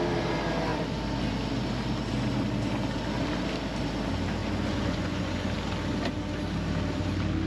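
Fishing boat's engine running steadily under a constant wash of water noise. The low hum shifts slightly about four seconds in.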